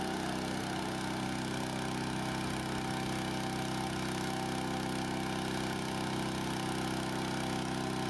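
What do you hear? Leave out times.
Petrol-engine inflator fan running steadily, blowing cold air into a hot-air balloon envelope during cold inflation; a steady engine hum with no change in speed.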